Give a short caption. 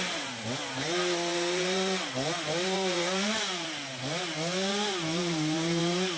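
Two-stroke chainsaw cutting black locust wood.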